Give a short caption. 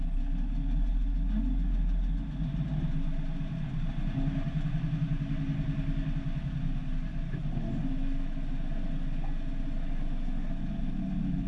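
Cummins NH-180 turbocharged inline-six diesel of an International F-210D dump truck running under way, heard from inside the cab.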